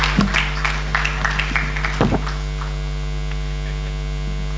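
Steady electrical mains hum through a live PA microphone. A few scattered claps and knocks sound over the first couple of seconds as the microphone is handed over, then stop.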